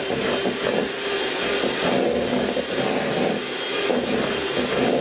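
Electric hand mixer running steadily, its beaters whipping softened butter in a stainless steel bowl.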